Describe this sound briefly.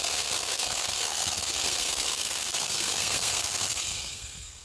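Parkside PAHE 20-Li A1 cordless pole pruner's 20 V battery chain saw running and cutting through a branch.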